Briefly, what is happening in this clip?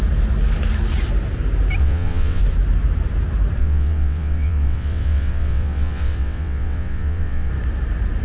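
A steady low rumble with scattered short rustles and clicks as a calico cat pokes its head into an open backpack.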